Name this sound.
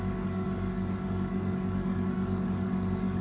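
rotary snowplow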